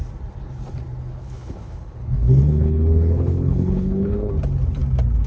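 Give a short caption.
Steady low drone of a vehicle's engine and tyres, heard from inside the cab while driving slowly on a snow-covered road.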